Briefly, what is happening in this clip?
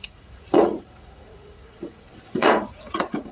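Hard plastic toy bird knocking and clicking against a table top as it is handled and set down: four sharp knocks, the last two close together, with lighter clicks between.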